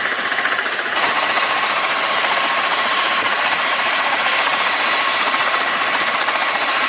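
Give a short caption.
CMV-22B Osprey's turboshaft engines and proprotors running, a steady rushing noise with a high turbine whine over the first part. The sound changes abruptly several times.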